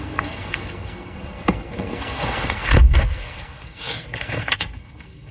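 Clicks and knocks from a pickup truck's door and fittings being handled, with one heavy thump a little over two and a half seconds in.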